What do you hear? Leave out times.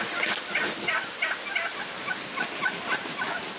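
Wild turkeys calling, many birds at once: a steady run of short overlapping calls.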